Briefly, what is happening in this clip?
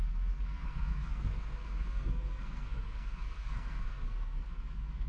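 Cargo van driving slowly, heard from inside the cab: a steady low engine and road rumble.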